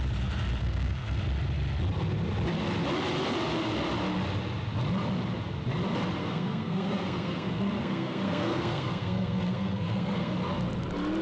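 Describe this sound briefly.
LS3-swapped 1955 Chevrolet V8 revving hard, its pitch swinging up and down repeatedly.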